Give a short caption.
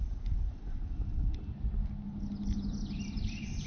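Water trickling and moving around a kayak drifting in a shallow river, under a steady low rumble.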